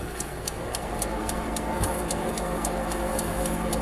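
Black & Decker toaster oven's wind-up timer ticking at about four ticks a second. About a second in, a steady electrical buzz starts inside the controls: the buzz the owner traced to a loose, arcing flag terminal on the main power wire.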